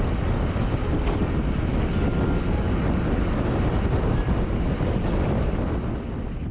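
Riding noise of a Honda Super Cub 90 at cruising speed, heard from the bike-mounted camera: a steady rush of wind on the microphone over the small single-cylinder engine and road noise. It dips slightly near the end.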